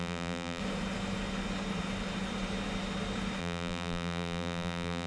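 Steady mechanical hum of room machinery, a low drone with a faint high whine over it, unchanging throughout.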